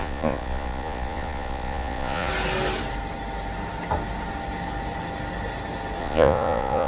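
Steady hum of workshop machinery, with a short hiss about two and a half seconds in and a few hard knocks as the pressure plate is set onto the ring of crystal balls in the grinding pan; the loudest knock, about six seconds in, is a clank that rings on for about a second.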